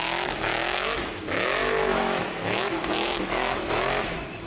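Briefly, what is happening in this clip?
Formula Offroad buggy's engine revving hard on a steep dirt hill climb, the pitch repeatedly swinging up and down with the throttle, over the noise of tyres churning loose dirt.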